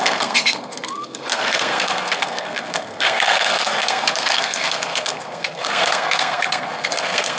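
Irregular light clicks and scuffs over a steady outdoor hiss, with a short rising bird chirp about a second in.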